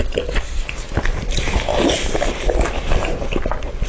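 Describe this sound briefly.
Close-miked eating: biting into and chewing a piece of cooked meat, with wet mouth sounds, irregular small clicks and a few louder bites spread through.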